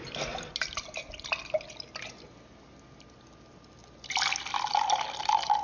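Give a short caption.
Brewed coffee poured from a glass server into a ceramic mug, a short splashing stream.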